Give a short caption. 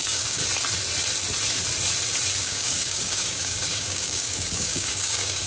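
Chopped hot dog pieces sizzling in a nonstick skillet while being stirred with a spatula: a steady frying hiss with scattered clicks and knocks of the spatula against the pan.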